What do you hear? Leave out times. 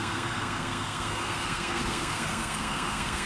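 A truck driving on a rough gravel road: the engine runs steadily under the noise of the tyres rolling over stones.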